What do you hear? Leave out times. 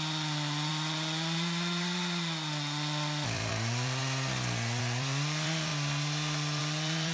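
Chainsaw in an Alaskan chainsaw mill running at full throttle while ripping lengthwise through a log. The engine note holds steady.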